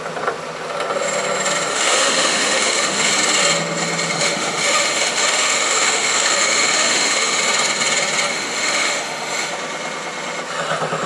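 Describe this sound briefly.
Record Power wood lathe running, with a drill bit in the tailstock chuck fed into the spinning wooden yo-yo blank: a rasping cutting hiss over the lathe's steady hum.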